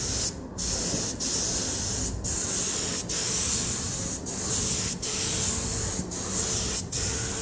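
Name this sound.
spray gun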